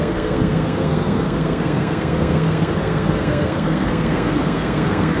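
Steady low hum and rumble of a train standing at a station platform.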